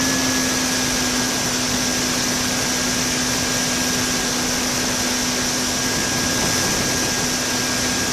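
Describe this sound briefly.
Electric motor and propeller of an RC park-flyer plane, heard from a camera strapped in its cockpit, holding a steady whine over heavy wind rush in flight.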